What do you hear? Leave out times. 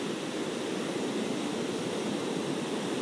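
Ocean surf breaking on a sandy beach.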